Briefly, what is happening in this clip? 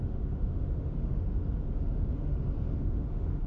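Subaru XV's 2.0-litre four-cylinder boxer engine under full throttle at high speed, heard inside the cabin over steady wind and tyre noise. Its note rises slowly.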